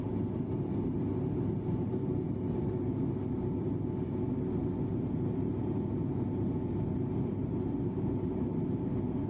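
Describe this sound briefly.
Turboprop airliner's engines and propellers droning steadily, heard inside the passenger cabin during the descent to land. It is a loud, even drone with a low hum and a few held tones over a rushing noise.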